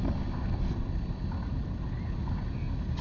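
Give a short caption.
Steady low rumble of wind buffeting the microphone.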